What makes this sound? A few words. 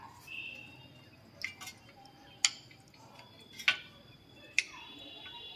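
brake caliper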